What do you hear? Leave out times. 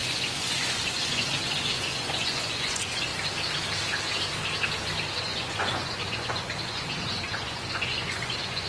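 Sliced onions sizzling in hot oil in a large steel pan.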